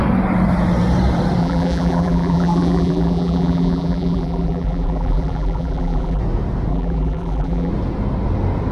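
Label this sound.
bus engine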